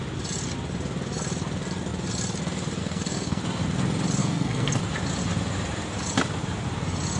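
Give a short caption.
Large metal pot of soup at a rolling boil over a wood fire: a steady bubbling rumble that swells a little mid-way.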